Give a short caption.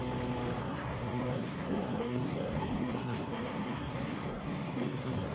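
Kawasaki 650SX stand-up jet ski's two-stroke twin engine running at a steady speed, its drone unchanging in pitch.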